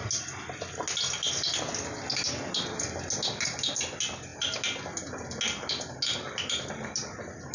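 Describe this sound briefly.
Sabudana (sago) vadas deep-frying in hot oil in an aluminium kadai: a steady sizzle with frequent sharp crackles and pops.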